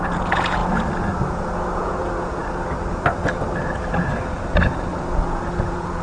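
Handling knocks in an aluminum jon boat as a smallmouth bass is swung aboard: a few light clicks, then one sharp knock against the hull about four and a half seconds in, over a steady faint hum.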